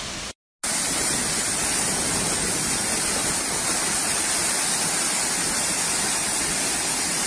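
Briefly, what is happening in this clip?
Muddy floodwater torrent rushing and cascading, a loud steady rush of water.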